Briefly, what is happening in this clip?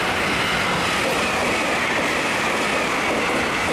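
Electric train passing close at speed: a steady rushing rumble of wheels on rail, with a high whine that falls slightly in pitch.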